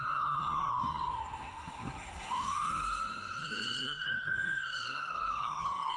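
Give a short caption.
Fire engine siren in wail mode.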